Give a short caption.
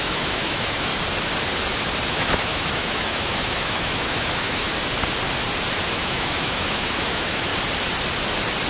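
Steady static hiss like an untuned TV, brightest in the treble.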